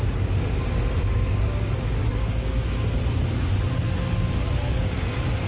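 Steady engine and tyre rumble heard from inside a car's cabin as it drives through a road tunnel.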